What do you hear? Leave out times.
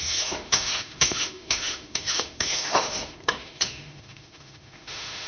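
Metal spatula stirring and scraping a thick onion-tomato spice paste frying in oil in a metal pan, in irregular strokes over a steady sizzle. The masala is being fried down (kosha).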